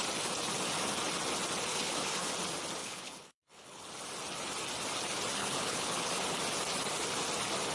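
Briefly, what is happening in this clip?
Steady rain falling on tree foliage, a dense even hiss of drops.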